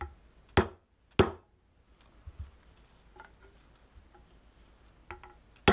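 Mallet blows driving a new fork seal into a Honda CB350 fork slider, with the old seal used as a driver. Three hard knocks, about half a second in, half a second later and near the end, with lighter taps between them.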